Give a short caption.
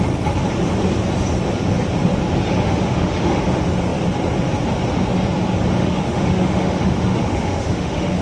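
MRT-3 metro train running, heard from inside the carriage: a steady rumble of the train in motion.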